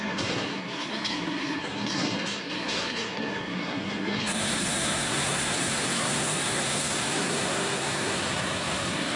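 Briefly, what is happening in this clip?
Diesel engine of a Wood-Mizer portable sawmill running steadily.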